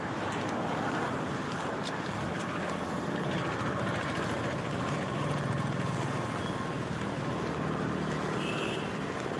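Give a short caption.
Busy city street noise, mostly vehicle traffic, steady throughout.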